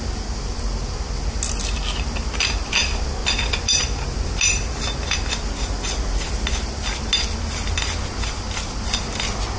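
Sharp metallic clicks and clinks of a telescopic baton's metal end fittings being handled, as the threaded end cap is off and a chrome tip is fitted onto the grip. A quick run of clicks near the middle, then a few sparser ones.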